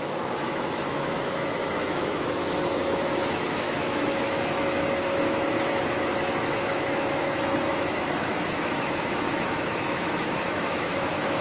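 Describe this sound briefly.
Plastic film processing machinery running steadily: rollers and gears rattling over a continuous hum with several steady tones.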